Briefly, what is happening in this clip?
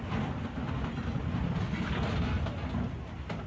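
Fast floodwater rushing past wrecked steel barges jammed against a bridge pier: a loud, heavy rumble of churning water, with scattered knocks now and then.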